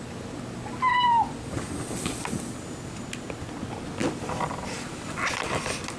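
A cat gives one short meow about a second in, bending slightly downward in pitch. Scattered light taps and scuffles follow as the cats play on the carpet, with a short cluster of them near the end.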